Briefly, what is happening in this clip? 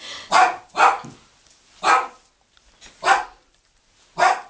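Black dog barking.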